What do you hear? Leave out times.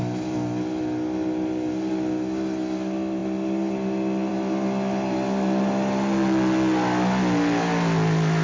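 Gasoline pickup truck engines running at full throttle while pulling a sled.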